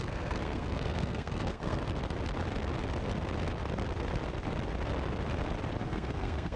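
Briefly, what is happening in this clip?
Steady wind rushing and buffeting on the microphone of a camera mounted on the outside of a car moving at road speed, mixed with tyre and road noise.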